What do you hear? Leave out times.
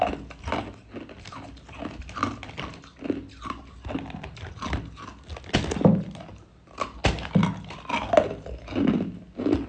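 Clear ice cubes being bitten and chewed: rapid, sharp crunching and cracking.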